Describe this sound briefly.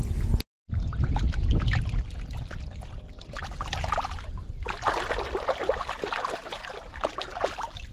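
Water splashing and trickling as a hooked catfish thrashes on a line in shallow river water.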